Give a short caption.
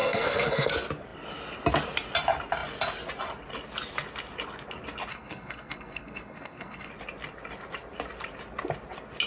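Chewing of cold cucumber-and-seaweed soup, with a metal spoon clinking now and then against a stainless steel bowl.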